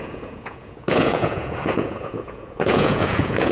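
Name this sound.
fireworks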